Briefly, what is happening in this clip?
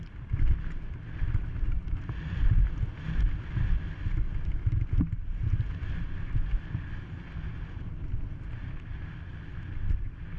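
Wind buffeting the helmet camera's microphone over the rumble of mountain bike tyres on a dry dirt trail. Several sharp knocks and rattles break in as the bike hits bumps and rocks.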